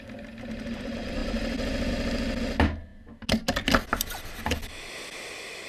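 Sewing machine running steadily for nearly three seconds and stopping abruptly. About half a second later comes a quick run of sharp clicks.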